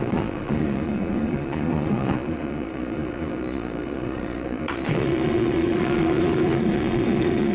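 Colour toner photocopier running: a low mechanical hum while the scan finishes, then a sharp click about five seconds in, after which the print engine starts up with a louder, steady hum as the machine stabilises the image before printing.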